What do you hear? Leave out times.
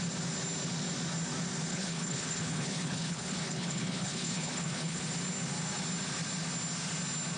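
Marine One, a Sikorsky VH-3D Sea King helicopter, running steadily on the ground: a loud, even rumble of turbines and rotor with a thin, steady high turbine whine over it.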